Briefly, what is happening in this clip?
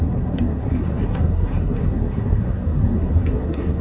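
Low steady background rumble from the recording setup.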